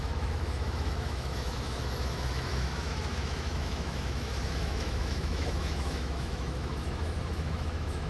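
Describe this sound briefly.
Heavy earthmoving machine's diesel engine running steadily, a continuous low-pitched drone with mechanical noise over it.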